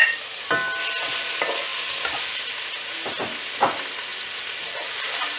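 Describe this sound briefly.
Chopped tomatoes with onion, garlic, ginger and green chillies sizzling in hot oil in a nonstick pan. A wooden spatula stirs them, knocking and scraping against the pan again and again over the steady sizzle.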